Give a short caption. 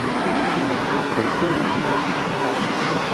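Street traffic noise with a V3A-2S-93 double-ended tram running past.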